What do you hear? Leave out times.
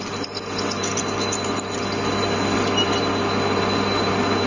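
Metal lathe running with a 13.8 mm twist drill cutting into ST60 steel, a steady hum with a fine crackle of cutting.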